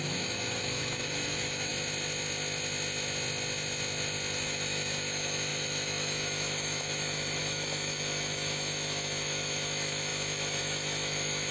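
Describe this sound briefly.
Steady electrical hum with a stack of even overtones and a thin high whine above it.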